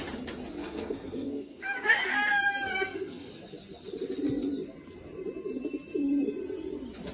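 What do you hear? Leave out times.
Afghan-breed domestic pigeons cooing.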